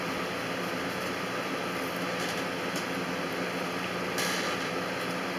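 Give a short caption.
Steady background hiss and hum.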